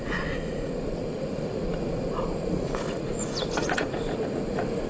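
Utensils clinking and scraping against a Trangia camp cooking pot, a cluster of sharp clicks about three to four seconds in, over a steady low hiss.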